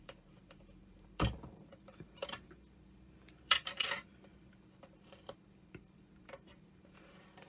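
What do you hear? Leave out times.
A handled clay blade pressing down through a sheet of polymer clay onto a plastic cutting mat and being set down: a few separate sharp clicks and knocks.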